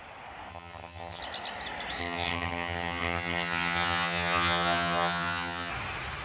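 A vehicle passing by: its broad rushing noise swells gradually to a peak about four and a half seconds in, then fades.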